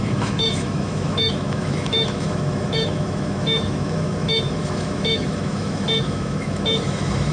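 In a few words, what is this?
anaesthesia monitor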